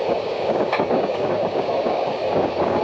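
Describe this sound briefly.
Passenger train running, heard from its open doorway.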